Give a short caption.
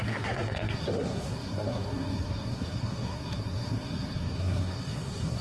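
Crickets chirping in a steady, pulsing high trill over a low rumble of distant traffic.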